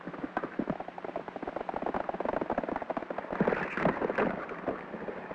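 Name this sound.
brush rustling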